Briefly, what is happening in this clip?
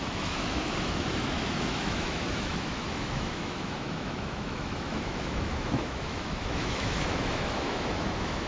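Rough storm surf breaking and churning against the rocks, with strong wind rumbling on the microphone.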